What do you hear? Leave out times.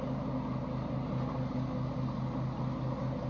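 Riding lawn mower engine running at a steady speed while mowing, an even hum that holds its pitch throughout.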